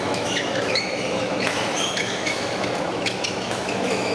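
Badminton doubles rally: several sharp cracks of rackets striking the shuttlecock at irregular intervals, with short high squeaks of court shoes on the floor over a steady hall background hum.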